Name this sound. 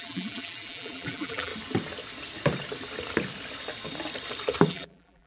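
water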